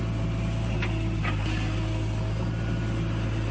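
JCB excavator's diesel engine running steadily close by, a constant low hum, with two short clicks a little over half a second in.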